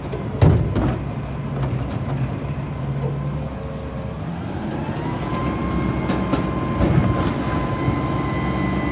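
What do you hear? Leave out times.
Mack LR garbage truck running while its Curotto-Can automated arm works.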